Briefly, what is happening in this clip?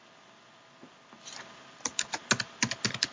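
Typing on a computer keyboard.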